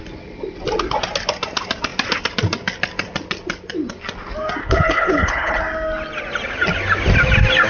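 Chickens: a quick run of sharp clicks, about seven a second, then from about four and a half seconds in drawn-out pitched calls that build into clucking near the end.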